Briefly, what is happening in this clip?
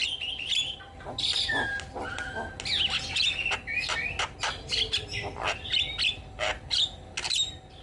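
Javan myna (jalak kebo) singing: a fast, varied run of whistles, chattering and sharp clicks.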